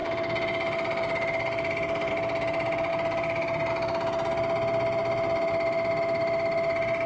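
Milling machine running steadily while its large face cutter decks the top of a cast-iron 1927 Chevrolet engine block, a constant mechanical tone over the scrape of the cut. The cutter is just starting to touch the back side of the deck.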